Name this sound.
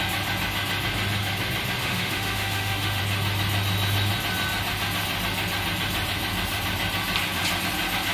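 motor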